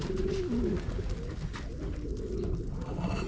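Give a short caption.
Several domestic pigeons cooing over and over, their low rolling coos overlapping.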